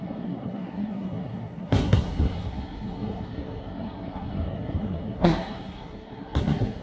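Aerial firework shells bursting. There are sharp bangs about two seconds in (a close pair), and again around five and a half and six and a half seconds, each trailing off in an echo, over a continuous rumble of further bursts.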